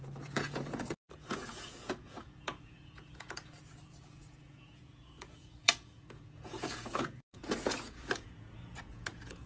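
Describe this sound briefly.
Metal key rings and keychain parts clinking and tapping as they are taken from plastic storage drawers and set down on a table, mixed with the clack of the plastic drawers: a string of separate sharp clicks and short clatters.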